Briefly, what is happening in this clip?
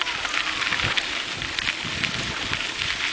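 Wind on the microphone and the rumble of mountain bike tyres rolling over a rough dirt road while riding.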